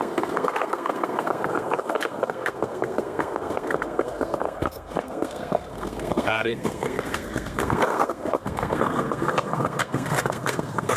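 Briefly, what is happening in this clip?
Skateboard wheels rolling over rough street pavement in a dense rattle, with sharp clacks of the board as tricks are popped and landed.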